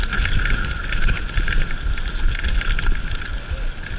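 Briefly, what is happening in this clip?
Mountain bike riding fast down a dirt trail: continuous wind noise on the microphone with tyre rumble and rattling from the bike, and sharp knocks as it hits bumps.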